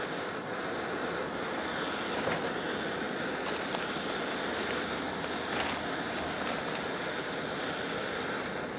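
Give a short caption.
BRS canister gas stove burning with a steady hiss under an enamel percolator of water as it heats toward a boil.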